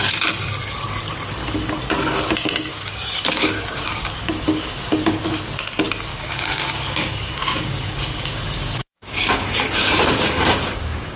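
Murukku frying in hot oil in a metal kadai, the sizzle low and settled as they finish cooking, with clinks and scrapes of a steel spoon against the pan as they are turned and lifted out. The sound cuts out briefly about eight and a half seconds in.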